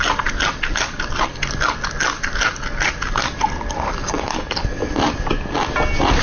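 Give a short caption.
A person biting and chewing a crisp green vegetable stalk.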